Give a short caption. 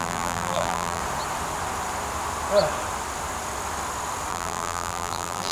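Steady, high-pitched insect trilling over a soft hiss that slowly fades, with a few faint knocks.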